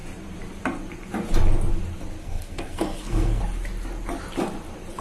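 Metal ladle stirring cauliflower gravy in a clay pot, clicking and knocking against the pot at irregular moments, with a low thud about one and a half seconds in.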